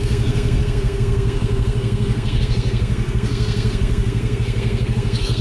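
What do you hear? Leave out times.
Motorcycle engine idling steadily close by, with a fast, even pulse.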